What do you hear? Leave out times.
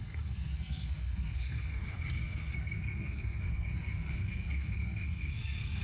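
Steady high-pitched drone of a forest insect chorus over a low rumble.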